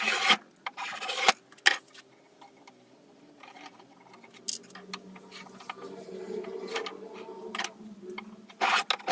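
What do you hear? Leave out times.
Hand spokeshave shaving the edge of a wooden canoe frame to a bevel.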